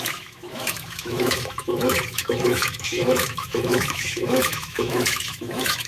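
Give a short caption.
Brastemp Clean BWC11 top-loading washing machine agitating clothes in water during its wash stage: rhythmic sloshing in quick, even strokes as the agitator swings back and forth, with a steady hum underneath.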